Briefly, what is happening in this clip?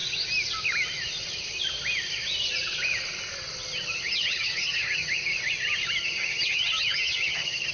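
A chorus of birds chirping and twittering in many short, high calls over a steady high-pitched insect drone.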